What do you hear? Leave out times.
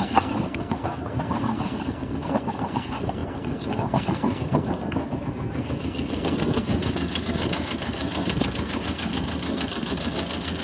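A wooden motorboat under way: water rushes and splashes along the hull.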